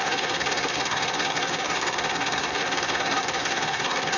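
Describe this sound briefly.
Steady mechanical whirring with one constant hum that does not change with the pictures: the running noise of a film projector under silent Super 8 footage, not the locomotives themselves.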